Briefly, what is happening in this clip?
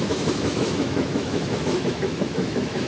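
BNSF freight train cars rolling past, their steel wheels clicking over the rail joints in a rapid, steady clatter over a rumble.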